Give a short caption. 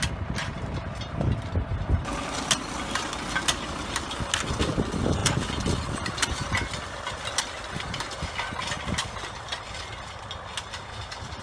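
Tractor engine running steadily while it pulls a sensor-arm blade hoe through the soil between vines, with frequent sharp clicks and knocks over the engine drone.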